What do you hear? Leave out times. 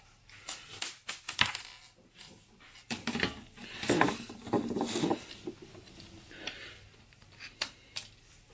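Scattered clicks, taps and rattles of a floor fan's wire grille and its small fittings being handled during assembly.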